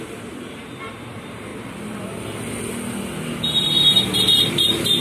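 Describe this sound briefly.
Road traffic noise that swells now and then as vehicles pass.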